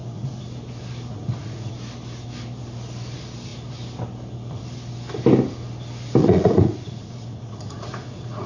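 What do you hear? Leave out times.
Cloth rag rubbing and wiping over a countertop.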